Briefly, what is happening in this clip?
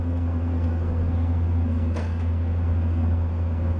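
Diesel engine of a long-reach demolition excavator running steadily under load, with a deep hum.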